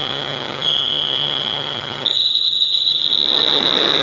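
Start signals for a swimming race: a steady high-pitched tone sounds for about a second, then, a little past two seconds in, a louder and slightly higher tone begins and holds to the end, over the echoing background of an indoor pool hall.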